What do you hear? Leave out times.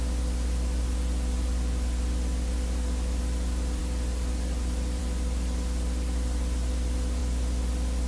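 Loud, steady electrical buzz: a low hum with higher overtones over a bed of hiss. It is unwanted noise on the soundtrack of a silent 8mm film transfer, and it does not change at all.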